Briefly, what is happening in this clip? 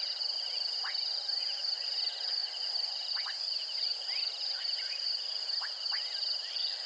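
Nocturnal chorus of insects and frogs: a steady high-pitched insect trill, with many short frog-like chirps and clicks scattered throughout.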